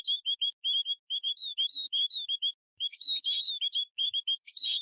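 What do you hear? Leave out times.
A noisy flock of white-headed munias (pipit haji) chirping rapidly.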